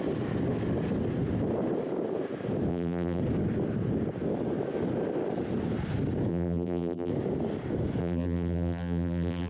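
Airliner engine noise, a steady loud rush, mixed with wind buffeting the microphone.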